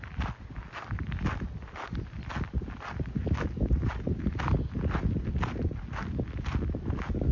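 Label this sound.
footsteps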